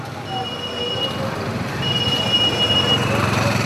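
Busy street traffic of cycle rickshaws, bicycles and auto-rickshaws: a steady mix of engines, wheels and distant voices. A high, steady tone sounds twice, about half a second in and again about two seconds in.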